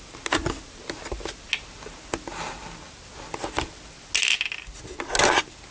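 Hard plastic Spirograph pieces clicking lightly, then two louder clattering handling noises about a second apart near the end as the gear wheel and ring template are lifted off the paper.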